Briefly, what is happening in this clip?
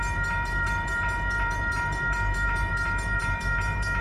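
Union Pacific diesel freight locomotive approaching with its engines rumbling and sounding its air horn.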